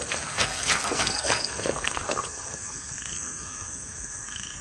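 Night chorus of frogs and insects: a steady high buzz with short pulsed trills now and then. Over the first two seconds or so, water splashes and drips as it is disturbed.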